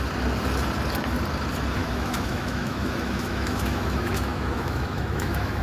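Steady low rumble of outdoor background noise, like distant vehicle traffic, with a few faint ticks.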